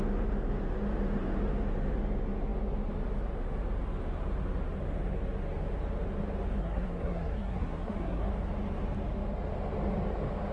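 Car ferry's engines running as the ship turns away from the pier: a steady low drone with a constant hum.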